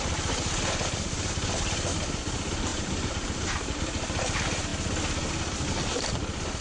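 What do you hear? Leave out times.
Small motorcycle engine running steadily at low speed while riding a rough, muddy dirt track, with scattered knocks and rattles from bumps.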